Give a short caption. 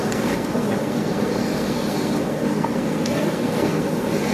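Small clicks and taps of hands and a soldering iron working on a radio chassis, over a steady low hum.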